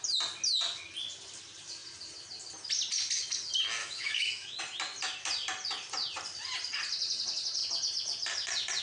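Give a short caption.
Javan myna singing hard.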